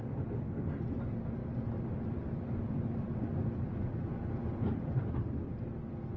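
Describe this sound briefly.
JR 117 series electric train heard from inside a passenger car while running at speed. Its loud traction motors give a steady two-pitch hum over the low rumble of wheels on rail.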